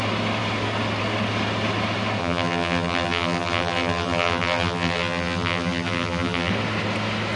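A steady low machine hum over an even background hiss.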